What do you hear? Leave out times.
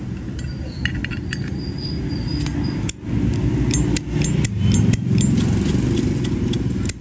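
A low, steady rumble of motor traffic. Over it comes a run of small metal clicks and clinks as a brass Zippo insert is pushed back into its chrome case and the lighter is handled.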